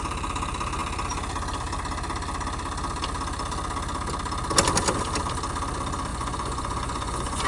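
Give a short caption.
Swaraj 855 FE 4WD tractor's three-cylinder diesel engine running steadily as it pulls a rotavator through field stubble.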